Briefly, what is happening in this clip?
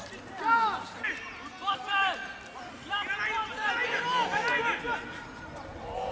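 Players shouting and calling to each other across a football pitch, in loud, high-pitched bursts.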